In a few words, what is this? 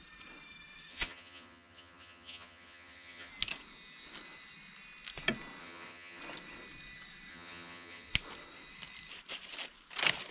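dry leaves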